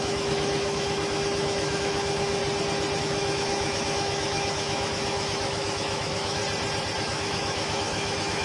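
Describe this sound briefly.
Sun-1325B CNC router's spindle running and its bit cutting a relief carving into an MDF board: a steady mechanical whine over the noise of the cut.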